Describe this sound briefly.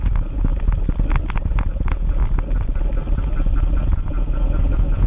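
Wind buffeting the camera microphone and tyre rumble from a bicycle running downhill on asphalt, with irregular rattles and clicks from the bike and the dog carrier.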